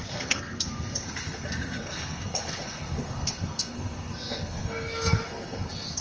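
Wetland ambience: scattered short high chips and clicks from small birds over a low rumble, with a brief pitched call about four and a half seconds in.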